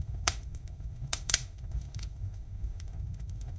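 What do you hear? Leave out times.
Wood fire crackling: irregular sharp pops and snaps over a steady low rumble.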